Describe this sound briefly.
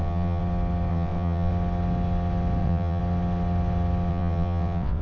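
Outboard motor running at a steady speed, driving a boat along under way.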